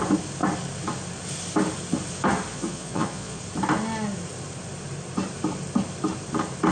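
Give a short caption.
Wooden spatula stirring and scraping a sizzling onion-and-spice mixture in a frying pan, with irregular knocks of the spatula against the pan over a steady frying hiss.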